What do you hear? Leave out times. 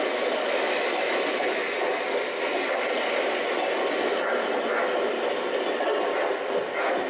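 MTH O-gauge model of a C&O Allegheny steam locomotive running slowly on three-rail track, its built-in sound system giving a steady steam hiss.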